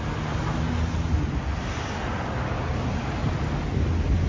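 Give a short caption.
Road traffic passing close by: cars and a bus in dense, slow-moving traffic.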